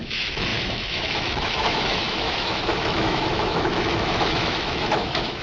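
Seawater from a large wave surging through a gate and washing across a patio: a loud, steady rush of water that starts suddenly and eases off near the end.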